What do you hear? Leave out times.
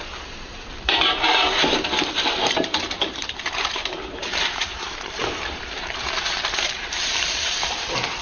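Metal tongs clicking and clinking against a steel wok and a wire rack as a heap of braised pork intestines is lifted out, with a couple of short stretches of hiss.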